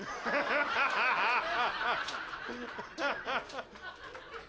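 Comedy club audience laughing, loudest in the first two seconds, then dying down, with another short burst of laughter a little past three seconds.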